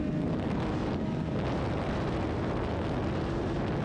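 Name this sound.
motorcycle engine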